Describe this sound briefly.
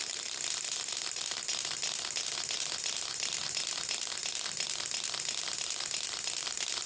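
Six-cylinder rotary Ringbom Stirling engine running, with a rapid, steady clicking as each piston works against its displacer and throws it back and forth.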